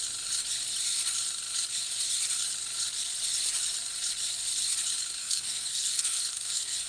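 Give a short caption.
Hobby servo motor's gear train running as it swings the conductor figure's baton arm, a steady fine clicking buzz.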